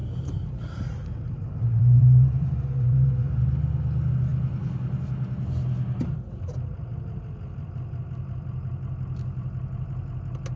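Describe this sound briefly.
Turbocharged pickup truck engine running under way, heard from inside the cab.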